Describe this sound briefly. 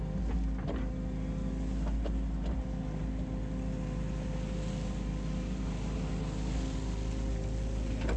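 New Holland Kobelco E50.2 mini excavator's diesel engine running steadily under hydraulic load, its tone bending up and down as the boom and ditch-cleaning bucket move.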